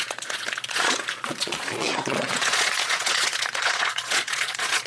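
Foil blind bag crinkling as it is pulled out of a small cardboard blind box and worked open by hand.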